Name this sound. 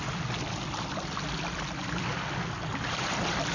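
water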